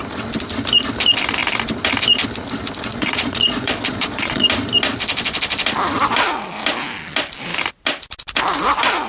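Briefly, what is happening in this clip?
Dense, rapid clicking and rattling.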